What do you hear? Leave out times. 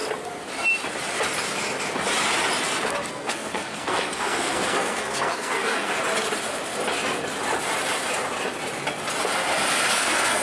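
Freight train of covered hopper cars rolling past, its steel wheels clattering over the rail joints in a steady run of clacks and rumble.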